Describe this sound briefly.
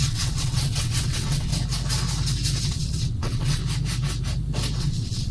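Bristle brush rubbing and stroking across an oil-painted canvas in quick, repeated scrubbing strokes with short pauses, faint, over a steady low hum.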